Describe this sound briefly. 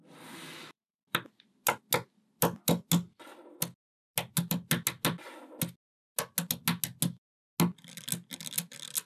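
Small neodymium magnetic balls clicking and snapping together in quick runs of clicks, broken by short silences.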